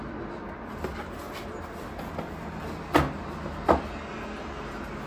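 A cardboard box insert set down on a wooden tabletop: two sharp knocks a little under a second apart, about three seconds in, after a few light handling clicks.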